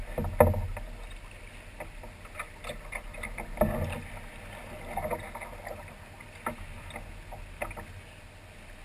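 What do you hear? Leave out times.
Water lapping against the hull of a Hobie kayak, with a few sudden louder knocks.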